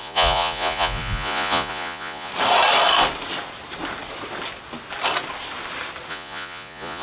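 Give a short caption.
Hands-on handling noises: curtain fabric rustling in several longer swishes, among many small clicks and knocks on wood as a curtain is hung and a light cable is fixed along a log wall.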